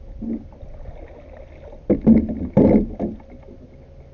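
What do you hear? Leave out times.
Wooden-sounding knocks of a paddle against a canoe.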